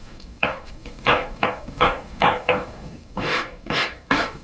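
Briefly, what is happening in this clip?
Kitchen knife chopping walnuts on a wooden cutting board.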